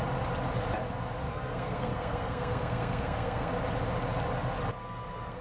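Steady rushing background noise at a fairly loud level. About four and a half seconds in it drops slightly and a faint steady tone comes in.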